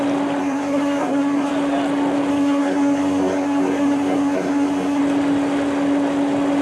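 Water from a Godwin CD500M dewatering pump gushing steadily out of a large plastic discharge pipe into a pond, over a constant hum on one low pitch. There is one faint click near the end.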